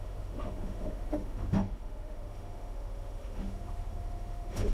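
BMW E36's engine idling steadily in neutral at about 800 rpm, a low rumble heard from inside the cabin. A few short knocks sound over it, the loudest near the end.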